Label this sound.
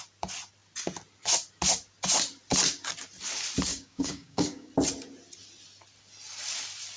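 drawing on paper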